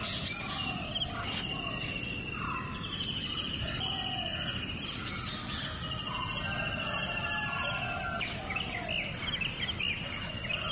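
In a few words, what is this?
birds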